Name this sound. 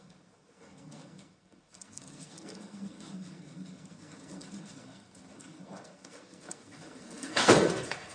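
climbing gear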